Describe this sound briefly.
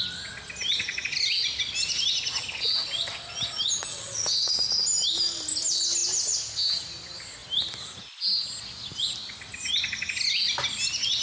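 Several birds chirping continuously in quick, overlapping high chirps.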